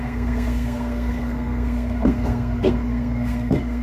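A steady low hum throughout, with three short knocks a little over two, about three and nearly three and a half seconds in, the last the loudest.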